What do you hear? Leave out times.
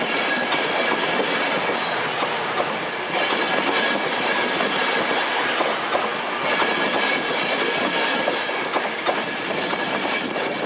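A train running past on the track.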